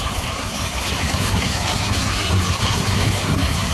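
Steady trickle of running water into a garden koi pond, with a low steady hum beneath it.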